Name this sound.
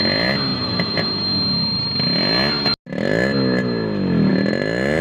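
motorcycle exhaust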